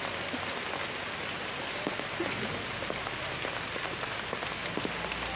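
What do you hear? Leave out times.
Light rain falling on forest leaves.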